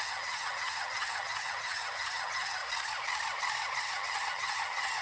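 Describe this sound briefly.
Handheld battery-powered mini sewing machine running steadily, its small motor whirring and its needle clattering in a fast, even rhythm as it chain-stitches through cloth.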